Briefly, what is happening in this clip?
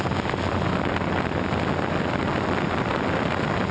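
A quadcopter's electric motors and propellers running steadily, heard from the camera carried on the drone.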